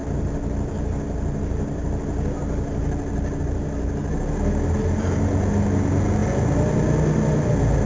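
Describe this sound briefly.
Mercedes-Benz Citaro facelift city bus idling at a standstill, a steady low engine hum.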